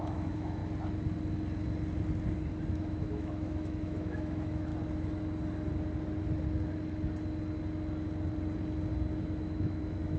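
Steady electric hum from a standing transN electric multiple unit, its on-board equipment giving one constant tone over a low rumble.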